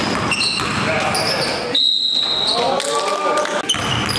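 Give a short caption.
Indoor basketball game on a gym court: a basketball bouncing as it is dribbled, short high sneaker squeaks on the hardwood, and indistinct players' voices, all echoing in the large hall.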